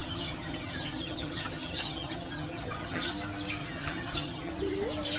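Small birds chirping over and over, quick high chirps throughout, over a steady low hum. About four and a half seconds in, a short call rises and then falls.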